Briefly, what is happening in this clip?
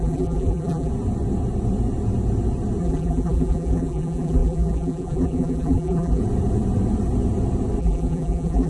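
Steady low rumble of a car idling in park, with a faint steady hum under it.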